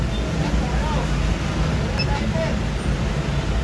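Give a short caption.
A Yamaha Aerox scooter's single-cylinder fuel-injected engine is running with a steady hum at a very high idle, the fault being corrected through the idle speed control (ISC) reset.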